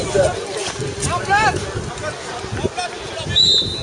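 A referee's whistle blown once, a short steady blast near the end, over people talking.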